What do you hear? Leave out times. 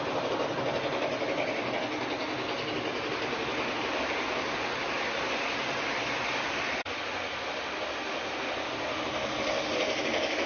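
S-gauge model train running around a layout: the steady whirring rumble of its wheels rolling on the rails, close to the track.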